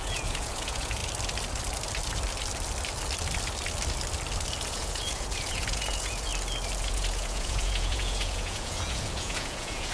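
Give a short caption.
Small birds chirping over a steady outdoor hiss.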